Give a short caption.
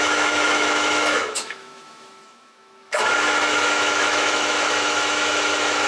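Milling machine spindle running with a steady motor hum.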